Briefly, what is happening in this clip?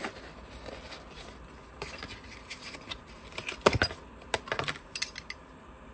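A metal medal and its cardboard display box handled as the medal is lifted out.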